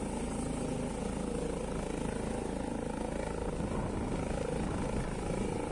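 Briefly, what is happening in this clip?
Eurocopter EC135 air-ambulance helicopter running with its rotors turning, a steady rotor and turbine noise with a high whine.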